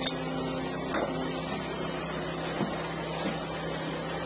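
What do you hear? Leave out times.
Hydraulic power unit for a helical pier drive running with a steady drone. A few sharp metal clinks come from the pier shaft as an extension is bolted onto it.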